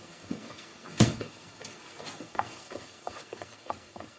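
A wooden spoon stirring curry sauce in an aluminium frying pan: a sharp knock about a second in, then a run of quick scrapes and taps, a few a second.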